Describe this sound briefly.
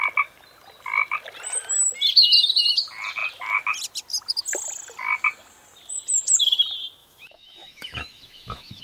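A water frog croaking in a series of short calls.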